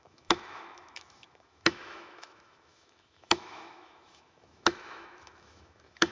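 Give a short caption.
Plastic felling wedges in the back cut of a spruce being driven with a long-handled hammer.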